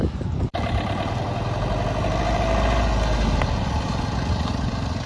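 A motor vehicle's engine running steadily, swelling a little around the middle and easing off again; the sound cuts out for an instant just under a second in.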